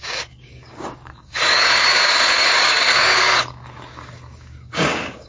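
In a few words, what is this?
drill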